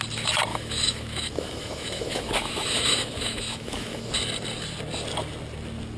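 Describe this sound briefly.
Handling noise from a body-worn camera as its wearer moves through dry brush: scuffing footsteps, twigs scraping and scattered knocks over a steady low hum.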